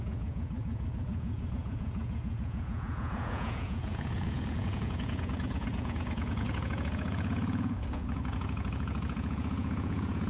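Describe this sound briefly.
Honda VTX cruiser's V-twin engine running under way, with wind noise, heard from the rider's seat.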